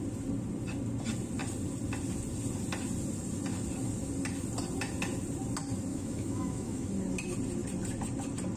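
Steady sizzling from a hot frying pan as butter goes in, with irregular sharp clinks and scrapes of a utensil against the pan and a dish.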